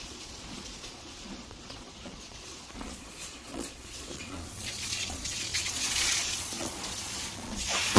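A mule nosing and chewing in straw bedding, a faint irregular crackling rustle. About halfway through, a louder steady rushing hiss with a low hum beneath it joins in and grows.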